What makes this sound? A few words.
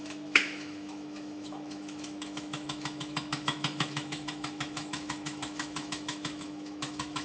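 spice shaker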